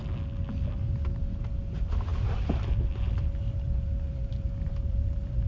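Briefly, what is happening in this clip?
Boat's outboard motor running with a steady low rumble and a thin steady whine.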